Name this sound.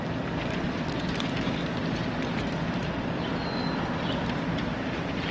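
ambient noise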